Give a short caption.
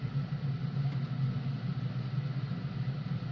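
Domestic cat growling low and steadily in a face-off with another cat: a warning threat before a fight.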